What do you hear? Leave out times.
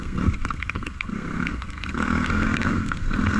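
Dirt bike engine running under way, its pitch rising and falling with the throttle, with many short clicks and knocks scattered throughout.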